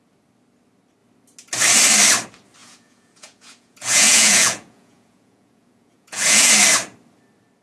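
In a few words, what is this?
food processor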